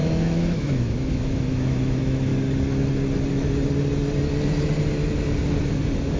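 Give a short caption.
Kawasaki Ninja ZX-10R inline-four engine heard from on board while riding.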